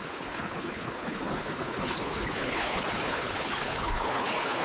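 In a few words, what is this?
ocean waves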